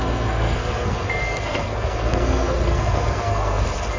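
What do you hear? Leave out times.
Diesel engines of heavy earthmoving machinery, a dump truck and an excavator, running steadily with a low rumble.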